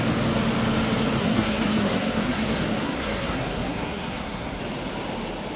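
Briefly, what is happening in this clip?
The AutoTram Extra Grand, an extra-long articulated bus, driving past.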